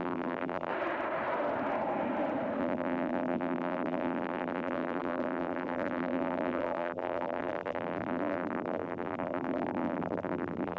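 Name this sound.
jet aircraft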